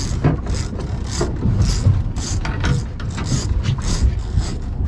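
A big-game fishing reel being cranked against a yellowfin tuna on the line: a rhythmic mechanical grinding from the reel, about two strokes a second, over a steady low rumble.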